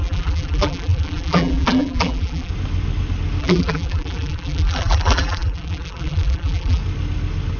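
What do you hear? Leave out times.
A farm vehicle's engine running steadily.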